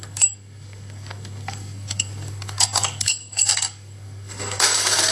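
Metal parts of a Delphi DP200 rotary diesel injection pump clicking and clinking as they are fitted into the pump housing by hand, over a steady low hum. A brief rush of noise comes about four and a half seconds in.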